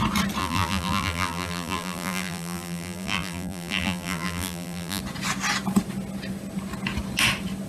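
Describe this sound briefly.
Knife sawing through a crisp pan-fried flatbread pie on a plate.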